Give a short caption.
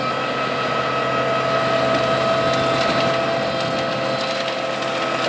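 Albach Diamant 2000 self-propelled wood chipper running at full working speed with a steady mechanical whine.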